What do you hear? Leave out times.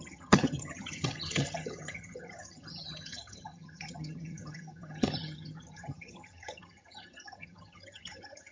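Creek water splashing and sloshing as a plastic gold pan is dipped and swirled in the current.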